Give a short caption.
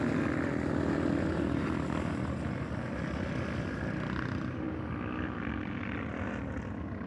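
Off-road vehicle engines running under load.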